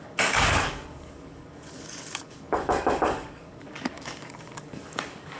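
Handling noises in a small room: a brief burst of rustling, then about two seconds later a quick run of four or five sharp taps, with scattered small clicks.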